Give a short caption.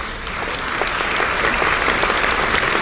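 Audience applauding, with one pair of hands clapping close by.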